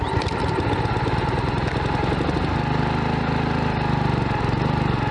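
Honda HRX217 walk-behind lawn mower's engine running steadily.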